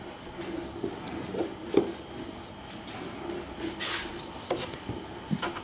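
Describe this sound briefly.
Duster wiping marker off a whiteboard in repeated strokes, a faint rubbing with a few soft knocks. A steady high-pitched whine runs under it throughout.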